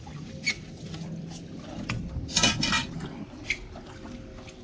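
Water slapping and lapping against the boat's hull over a faint steady hum, with scattered small knocks and a louder noisy burst about two and a half seconds in.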